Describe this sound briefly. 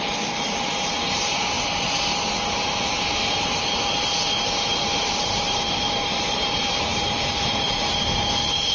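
Jet engines of a Chengdu J-20 stealth fighter running as it taxis: a steady whine over a low rumble.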